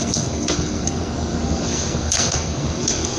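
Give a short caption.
Irregular light clicks and taps from crib parts being handled and fitted together during assembly, over a steady low hum.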